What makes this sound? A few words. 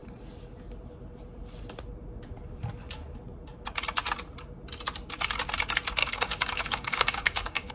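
keyboard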